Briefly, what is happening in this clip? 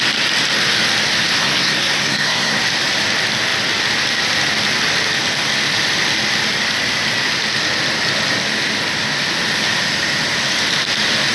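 Steady whirring hiss of HO-scale model trains and Tyco US-1 slot trucks running, small motors and wheels on plastic track, with a faint steady whine.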